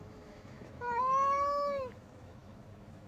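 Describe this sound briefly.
Domestic cat yowling in a standoff with another cat: two long, drawn-out yowls.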